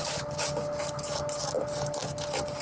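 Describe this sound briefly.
Cordless oscillating multi-tool running with a scraper blade: a steady buzz broken by irregular rasps and clicks as the blade strips old silicone caulk from the granite countertop edge.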